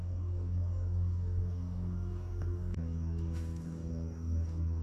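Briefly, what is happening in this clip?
A steady low motor drone.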